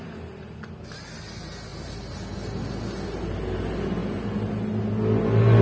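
Cordless electric screwdriver whirring as it backs screws out of a netbook's plastic case. A short click about a second in, then the motor grows louder and is loudest near the end.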